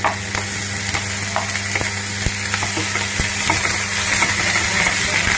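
Chopped onions sizzling in hot mustard oil in a kadhai, a steady hiss, stirred with a wooden spatula that scrapes and taps the pan now and then.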